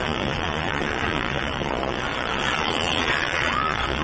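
Small Black Sea waves washing onto a sandy shore in a steady wash, with wind buffeting the microphone.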